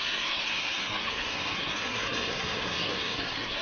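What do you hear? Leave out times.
Jet airliner's turbofan engines at taxi power passing close, a steady whine over a broad rush.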